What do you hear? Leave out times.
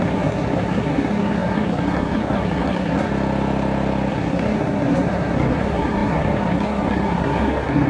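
Petrol engine of an MXR4500i inverter generator running steadily under the load of a MIG welder on its maximum setting.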